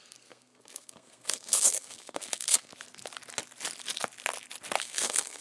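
Plastic shrink wrap being torn and crinkled off a Blu-ray case: an irregular run of crackles and rustles, loudest a little under two seconds in.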